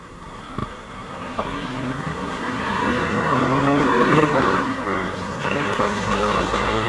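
Small motorcycle engine running and revving, its pitch wavering up and down, growing louder over the first few seconds.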